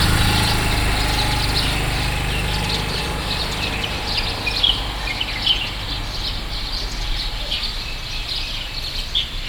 文正國小站, Fanshucuo, Shuilin Township - Small village in the morning
bus station, Small village in the morning, traffic sound, birds sound
Binaural recordings, Sony PCM D100+ Soundman OKM II